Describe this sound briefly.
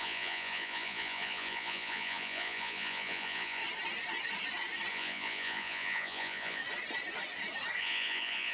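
Sawmill band saw cutting through a log: a steady high-pitched whine with a few held tones.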